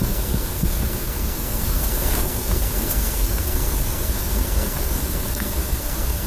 Soundscapes > Nature
Wistful Winds
I just recorded this sound on my computer, nothing big.
Calming, Nice